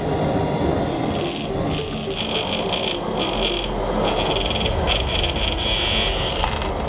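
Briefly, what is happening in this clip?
Homemade jam-jar jet engine running.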